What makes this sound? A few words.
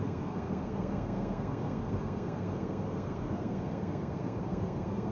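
traffic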